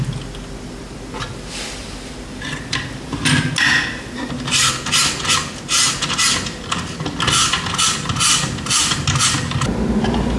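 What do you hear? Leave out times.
Clicks and taps of hands handling an all-metal RC vintage car model.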